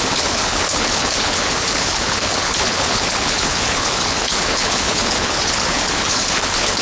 Soundscapes > Other
RAIN Summer Rain.City Yard.Entrance Canopy.Eaves Leaking.Drops On Plants And Asphalt 3 EM
A sound recording made during heavy rain in the courtyard of a multi-storey apartment building in an old residential area. Recorded under the canopy of the entrance. Water pours from the eaves of the roof and falls onto the blind area and lawn. The courtyard is located between two apartment buildings, so you can hear the corresponding reverberation. I hope you enjoy it. Recorded June 13 , 2025 on Tascam DR-05x, with post processing. Location: Ekaterinburg City (Russia). I ask you, if possible, to help this wonderful site stay afloat and develop further. Enjoy it! I hope that my sounds and phonograms will be useful in your creativity. Note: audio quality is always better when downloaded.
town, rainfall, sound, shower, drops, heavy, field-recording, downpour, yard, white-noise, noise, ambience, environment, ambient, weather, courtyard, city, thunderstorm, raining, dripping, meditation, atmosphere, rain, background